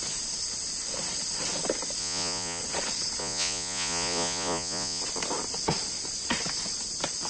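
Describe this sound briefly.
Steady high-pitched chorus of rainforest insects, with scattered short knocks and rustles from sacks being loaded onto a pack mule.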